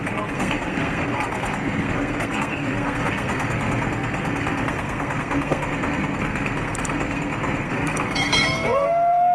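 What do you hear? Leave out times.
A boat's engine running steadily under way, loud and unbroken, with people's voices over it now and then.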